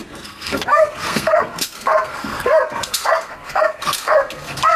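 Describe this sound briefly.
A police dog on a chain barks repeatedly at a padded decoy in protection training.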